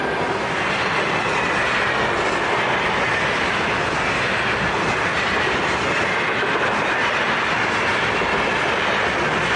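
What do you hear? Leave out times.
Intermodal freight train's container wagons rolling past close by, wheels rumbling and clacking over the rail joints.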